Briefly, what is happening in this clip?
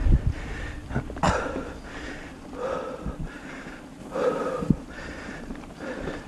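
A mountain biker breathing hard in a steady rhythm while riding dirt singletrack.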